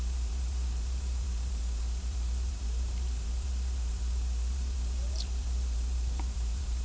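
Room tone: a steady low hum with an even hiss over it, and a single short click near the end.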